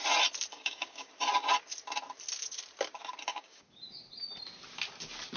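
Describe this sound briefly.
Step drill bit cutting holes through a plastic cabinet panel: repeated short bursts of scraping and rasping as the bit bites into the plastic, with brief pauses between them.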